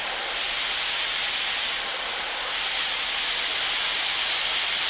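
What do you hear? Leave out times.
DeVilbiss DV1 Smart Repair spray gun spraying water on compressed air: a steady, loud hiss of air and atomised water.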